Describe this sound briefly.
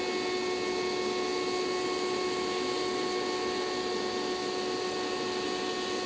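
Glass-bead blast cabinet in use, blasting a steel steering column: a steady hiss of compressed air and beads over a steady motor hum.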